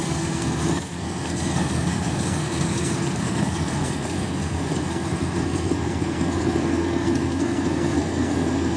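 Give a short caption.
FMWorld combine harvester running as it cuts and threshes rice: a steady engine drone with a constant hum.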